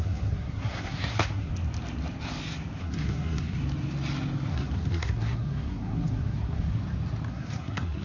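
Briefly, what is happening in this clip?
Packaging being handled while a tripod is unboxed: plastic bubble wrap crinkling, tape being picked and peeled, and the cardboard box shifting and scraping, in scattered short crackles and scrapes. A steady low rumble runs underneath.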